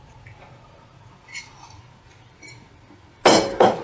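A drinking cup set down on a hard desk: two sharp clinks about a third of a second apart near the end.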